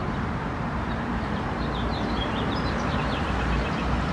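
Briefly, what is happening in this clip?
Steady hum of distant traffic with small birds chirping in short, high notes over it again and again.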